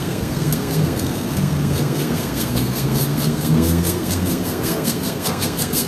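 Double-edge safety razor with a Ladas blade scraping stubble on the neck over aloe vera gel: a faint run of short, crisp scrapes, coming faster in the second half.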